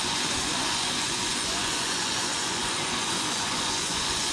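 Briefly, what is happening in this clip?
Blackburn Buccaneer's Rolls-Royce Spey turbofan running steadily on the ground: a loud, even roar with a high, steady whine on top.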